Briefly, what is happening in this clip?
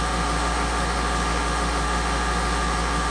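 Air compressor motor running with a loud, constant drone and hum, supplying air to a paint spray gun.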